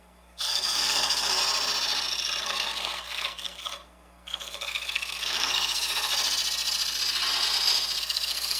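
Negative rake scraper with a rolled burr shearing fine shavings off a spinning wood turning on a lathe: a steady hissing scrape in two long passes, with a short break about three and a half seconds in.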